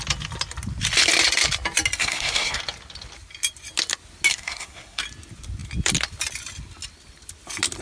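Boiled snail shells clattering off a perforated steel skimmer into a steel bowl, with hard clinks of shell and metal. A loud burst of rattling comes about a second in, then single sharp clinks every second or two.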